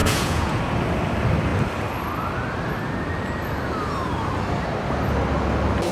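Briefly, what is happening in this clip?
A siren wails slowly up and down over steady city traffic noise.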